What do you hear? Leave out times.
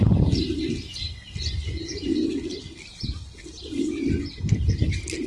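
A pigeon cooing.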